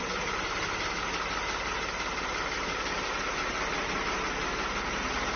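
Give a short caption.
New Holland 3630 tractor's diesel engine idling steadily.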